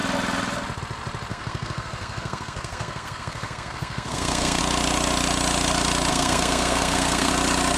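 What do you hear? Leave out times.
Frontier OS18 portable bandsaw mill running with its small gas engine, the blade working through a log.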